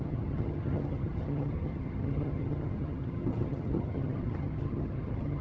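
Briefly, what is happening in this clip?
Gyeonggang Line electric commuter train running steadily along the track, a continuous rumble of wheels on rail.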